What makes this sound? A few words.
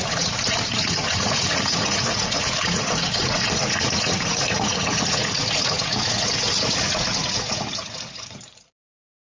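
water tap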